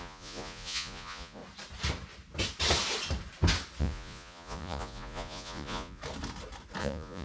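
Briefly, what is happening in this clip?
Handling noise of brittle, decades-old plastic trim being worked over the lip of a classic Mini's metal dash rail: irregular knocks, clicks and rustles.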